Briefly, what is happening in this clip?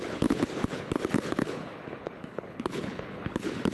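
Fireworks going off in a continuous barrage.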